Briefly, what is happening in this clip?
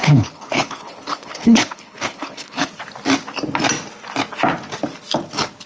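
Two people eating a Korean home meal: chewing and crunching mouthfuls, with chopsticks and spoons clicking against bowls and plates.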